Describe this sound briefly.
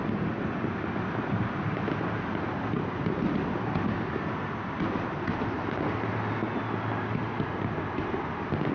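Aerial fireworks shells bursting in a rapid, continuous barrage, the booms blending into a steady rumble.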